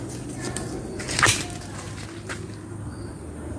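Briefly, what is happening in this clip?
Handling noise from a handheld phone being swung about: low rumbling rubs.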